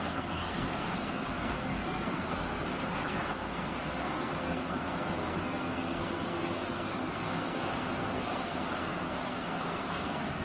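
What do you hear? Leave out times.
Large diesel excavator engines running steadily under load while loading a dump truck.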